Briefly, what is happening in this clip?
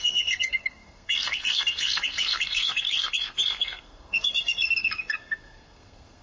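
Bald eagle calling.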